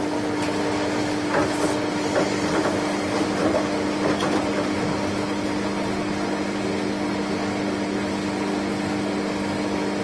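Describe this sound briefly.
Samsung WW90 front-loading washing machine spinning on its pre-wash spin, a steady motor and drum hum held at constant speed.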